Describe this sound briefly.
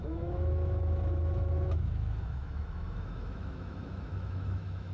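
Boat engine running with a steady low rumble as the boat moves slowly.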